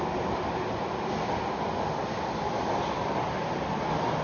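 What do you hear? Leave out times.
Osaka Metro Midosuji Line subway train pulling out of an underground station platform.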